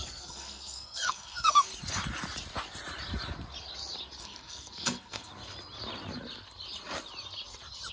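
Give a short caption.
Pups giving short, high, falling whimpers.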